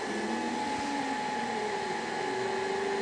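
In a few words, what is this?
laser engraver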